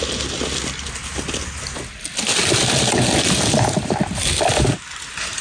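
Fresh cherries poured from a woven straw basket into a plastic crate: a dense patter of fruit landing, louder from about two seconds in, stopping abruptly near the end.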